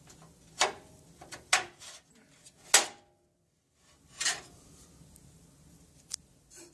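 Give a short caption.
Sheet-metal rack piece clanking and scraping against the steel frame of a DEC H9642 equipment rack as it is worked into notches on each side: a string of sharp knocks.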